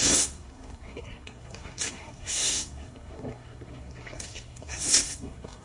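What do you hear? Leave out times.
Buldak spicy stir-fried instant noodles being slurped and chewed close to the microphone: a string of short, sharp slurps.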